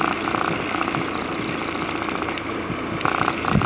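Motorbike engine running as the bike rides along, with road and wind noise. A rapid pulsing buzz, about four pulses a second, sounds at the start and again near the end, and a low thump comes just before the end.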